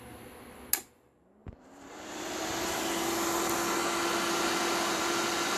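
A switch clicks, then the strong cooling fan inside a six-transistor (6x2879) CB linear amplifier spins up with a rising whine. It settles into a steady, loud whooshing run with a constant hum: the amplifier is powered on and the fan is pushing heat off the heat sink.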